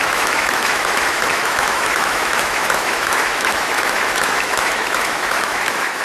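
Audience applauding: dense, steady clapping from a hall full of people, with one close pair of hands standing out at about three claps a second.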